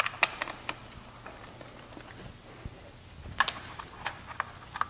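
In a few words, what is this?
bolts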